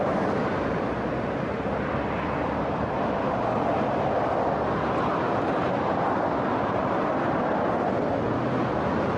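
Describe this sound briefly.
A steady rushing noise with no clear events.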